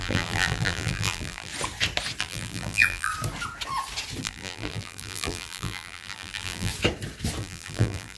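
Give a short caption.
F1B cockapoo puppies panting and scampering, claws clicking on a hardwood floor.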